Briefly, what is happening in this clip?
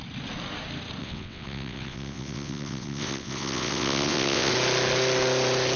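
Napier-Bentley's three-bank W12 Napier Lion aero engine running at low revs.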